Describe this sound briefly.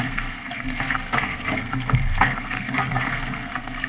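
Water sloshing and trickling around a K1 racing kayak as it is paddled, with frequent small splashes from the paddle blades and a steady wash of water along the hull.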